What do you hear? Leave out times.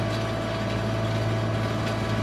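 Compact tractor's engine running steadily under load while it pulls a three-point arena groomer through arena dirt, with a steady high whine over the engine's drone.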